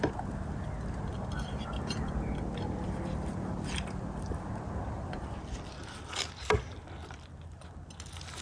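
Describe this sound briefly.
Large knife chopping and cutting roasted lamb ribs apart on a wooden board: scattered knocks and scrapes.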